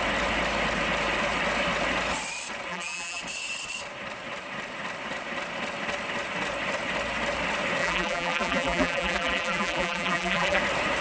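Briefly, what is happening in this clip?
Live steam hissing steadily from a 5-inch gauge BR Standard Class 4 model steam locomotive in steam, with faint steady whistling tones in the hiss.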